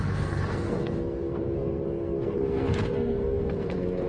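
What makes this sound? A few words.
hose and outboard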